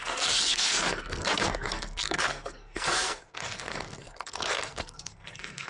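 Crinkling and crackling of a cladding panel and its protective film being handled and worked by hand, in irregular bursts that are loudest in the first two and a half seconds and quieter after.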